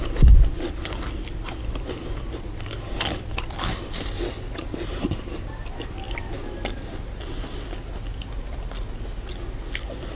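Close-miked chewing of crisp rolled wafer sticks (Superstix), with sharp crunches about three and four seconds in and softer crunching after. A dull thump about half a second in is the loudest sound.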